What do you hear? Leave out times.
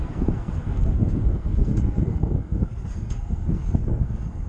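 Wind buffeting the microphone of a handlebar-mounted camera on a moving bicycle, a strong fluctuating rumble with road noise under it. Scattered clicks and rattles come through the whole time.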